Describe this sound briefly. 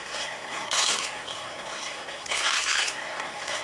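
HRP-4 humanoid robot's electric joint motors and gears whirring and rattling as it lifts its arms into a carrying pose.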